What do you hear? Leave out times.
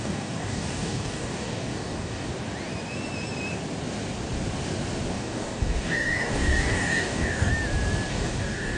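Rough sea: a steady wash of surf and wind.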